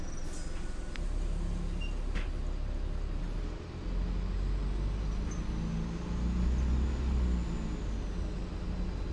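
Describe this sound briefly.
Optare Solo M950 single-decker bus on the move, heard from inside the passenger saloon.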